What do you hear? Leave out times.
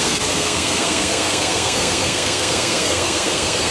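Waterfall rushing.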